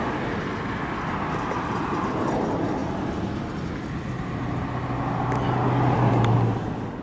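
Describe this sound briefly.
Road traffic passing.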